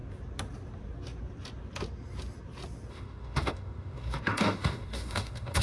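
Light, irregular clicks and ticks of small screws being turned out of a circuit board by hand and set down on the bench, with a few louder clacks about three and a half to four and a half seconds in and another near the end.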